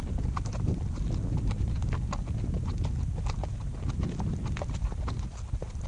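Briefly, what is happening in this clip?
Horses walking on a dirt trail, their hooves clip-clopping unevenly, heard from the back of one of the horses. Under the hooves runs a steady low rumble, with many small irregular clicks.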